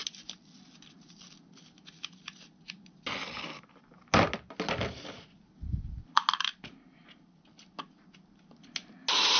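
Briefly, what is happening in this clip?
Aerosol spray can with a straw nozzle spraying cleaner onto small metal reel parts in several bursts.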